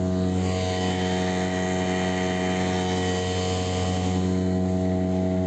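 Outboard motor running steadily at speed, driving an inflatable boat across open water.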